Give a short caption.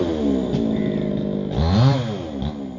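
Two-stroke chainsaw revving.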